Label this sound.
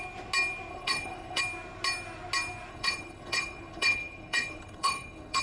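level crossing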